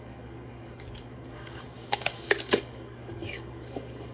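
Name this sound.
apple bite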